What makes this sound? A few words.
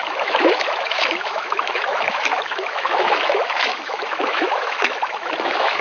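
water splashing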